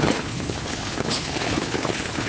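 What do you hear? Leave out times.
Heavy rain mixed with large sleet pelting down in a steady downpour, thick with scattered sharp clicks of individual pieces striking.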